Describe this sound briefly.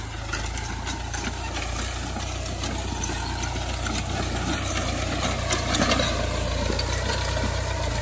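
Ford farm tractor's diesel engine running under load as it pulls a disc plough through soil, its pitch rising and falling.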